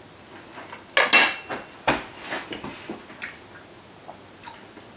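A metal fork clinks on a ceramic plate about a second in, followed by a few softer clicks and taps.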